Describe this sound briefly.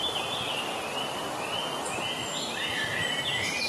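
Woodland songbirds singing, several overlapping songs of quick trills and chirps coming in bursts, over a steady background hiss.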